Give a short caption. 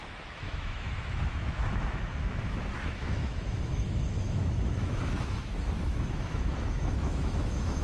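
Skis sliding and scraping over groomed snow during a downhill run, with wind rumbling on the pole-mounted action camera's microphone.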